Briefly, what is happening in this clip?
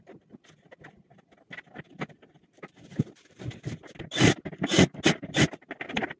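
Clicks, scrapes and knocks of a wardrobe door and its hinge hardware being handled while the door is fitted.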